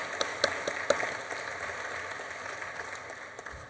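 Audience applauding, the clapping thinning and fading away until it stops just before the end.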